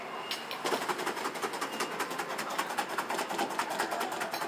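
Rapid, even rattling clatter of cut food being shaken and tossed in a stainless-steel mixing bowl. It starts about half a second in and runs at many strokes a second.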